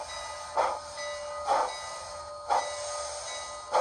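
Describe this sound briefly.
TCS WOW Sound decoder in a Bachmann 2-8-4 Berkshire model locomotive playing steam exhaust chuffs that quicken steadily as the engine gets under way with its train.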